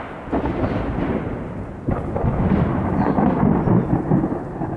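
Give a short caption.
Rolling thunder from a thunderstorm.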